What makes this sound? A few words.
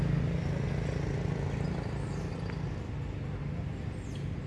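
vehicle engine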